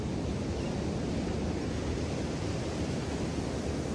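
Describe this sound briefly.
Steady rush of ocean surf breaking and washing up on a sandy beach, with some wind on the microphone.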